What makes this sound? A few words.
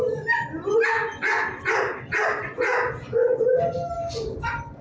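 dog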